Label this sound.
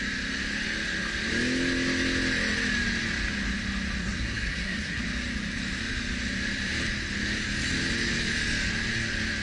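ATV engine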